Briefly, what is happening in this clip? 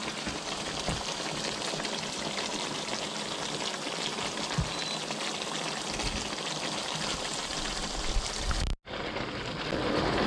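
Tomato-sauce chicken stew simmering in a pan in its last minute of cooking.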